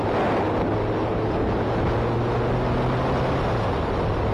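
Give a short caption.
Motorcycle engine running under way.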